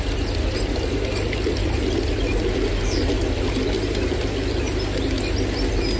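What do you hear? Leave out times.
LGB G-scale model trains running on garden track: a steady rumble and rattle of wheels and motors, with a few faint bird chirps over it.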